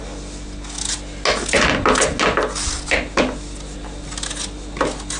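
Kitchen knife cutting chunks off a peeled zucchini held in the hand, the pieces dropping into a plastic bowl: a run of short cutting and scraping strokes from about one and a half seconds in, and a few more near the end.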